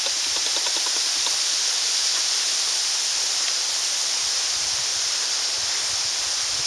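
Steady high-pitched outdoor hiss, like wind in trees, with faint scattered footsteps as the camera operator walks.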